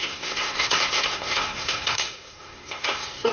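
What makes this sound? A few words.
ratchet wrench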